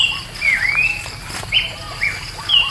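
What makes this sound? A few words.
animal calls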